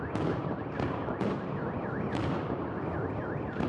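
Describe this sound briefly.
Aerial fireworks display: a dense, continuous run of bangs and crackle from bursting shells, many reports in quick succession with no pause.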